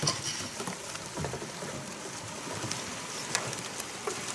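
Canoe polo kayaks and paddles jostling in a scrum: water splashing with scattered sharp knocks of paddles and hulls, the loudest right at the start.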